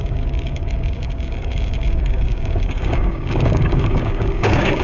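Steady engine and road noise of a moving car, heard from inside through a dashcam, with small clicks and rattles. About four and a half seconds in comes one loud, short bang: a vehicle collision.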